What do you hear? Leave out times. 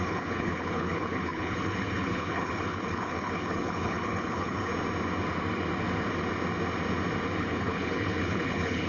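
Jet Provost Mk5 heard from inside its cockpit in flight: the Viper turbojet and rushing airflow run steadily and loudly.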